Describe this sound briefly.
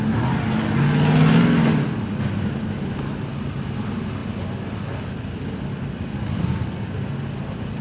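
Off-road competition truck engine revving.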